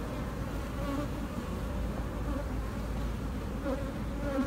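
Steady hum of a strong colony of honey bees over the open frames of a hive.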